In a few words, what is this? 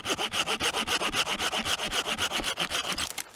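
hand saw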